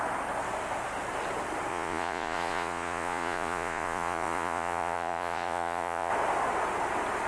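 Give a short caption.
Indistinct voices over a steady wash of outdoor noise, with occasional short sloshes and knocks from wading through shallow muddy water.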